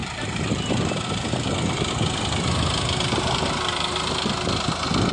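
New Holland 3230 tractor's three-cylinder diesel engine running as it pulls a cultivator through tilled soil, getting louder about half a second in as the tractor comes up close.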